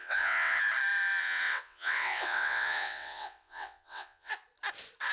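Men laughing hard at a podcast microphone: long high-pitched shrieking laughs, then shorter bursts of laughter about three a second, rising into one more long shriek near the end.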